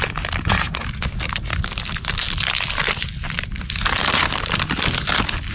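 Crunching, crinkling rustle of dry material being handled, dense with small sharp cracks; loudest about four seconds in.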